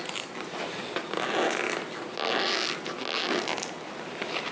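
Perforated tear strip on a cardboard camera box being torn open, in three short tearing pulls about a second apart.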